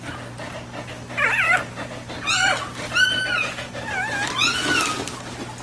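Newborn Australian Shepherd puppy crying: a series of about six short, high-pitched squeals, each rising and falling in pitch, starting about a second in.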